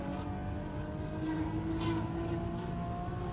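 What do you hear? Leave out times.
Nissan 370Z's 3.7-litre VQ37VHR V6, breathing through long-tube headers and a Torqen catback exhaust, screaming under hard acceleration, heard inside the cabin.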